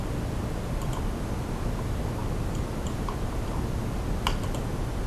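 A handful of faint computer mouse clicks over a low, steady background hum, the sharpest click about four seconds in.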